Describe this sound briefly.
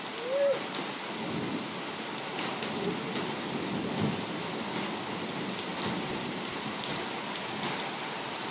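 Heavy rain pouring down, heard through a partly open window, with low rumbles of thunder swelling and fading several times.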